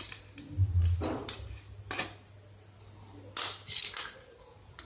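Sharp clicks and knocks of soldering irons and their plug being handled and set down on a tiled floor, about half a dozen, the loudest a pair near the end, over a low hum that fades out about halfway through.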